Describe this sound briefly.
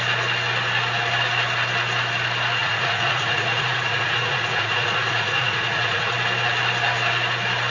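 Small benchtop multi-purpose metal lathe running steadily under power during a test cut, with an even motor hum and a steady high-pitched whine from the drive.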